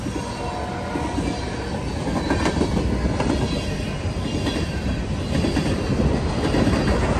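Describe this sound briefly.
Mixed freight train cars rolling past at speed: covered hoppers, tank cars and boxcars. A steady rumble of steel wheels on rail.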